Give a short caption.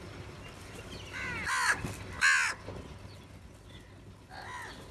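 A flock of house crows cawing.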